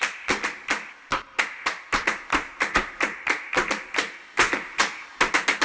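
Flamenco palmas: a group clapping hands in a syncopated rhythm, several sharp claps a second, with shoe heels stomping on the floor.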